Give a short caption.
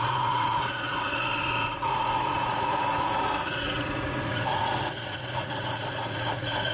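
Benchtop metal lathe running, its motor and spindle giving a steady whine of several tones.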